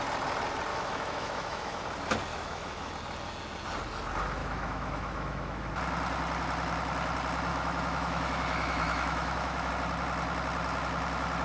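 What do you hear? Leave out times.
Farm tractor's engine running as the tractor drives carrying a log on its front fork.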